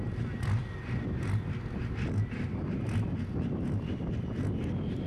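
A tractor-pulling tractor's engine running loud and steady under throttle, with a rhythmic pulsing, as it starts its pull against the sled.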